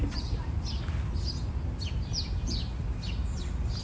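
Small birds chirping: short, high, falling chirps repeated about three times a second, over a steady low rumble.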